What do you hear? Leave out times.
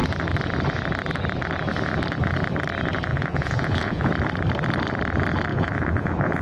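Passenger train running along the track, heard from aboard: a steady, unbroken rumble and clatter of wheels on rails, mixed with wind noise.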